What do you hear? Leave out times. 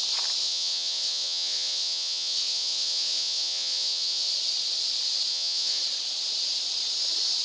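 A chorus of cicadas droning steadily, a continuous high-pitched hiss with no break.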